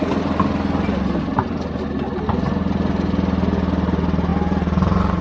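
Car engine running at low speed as the car rolls slowly past close by: a steady low hum. A few light knocks sound over it.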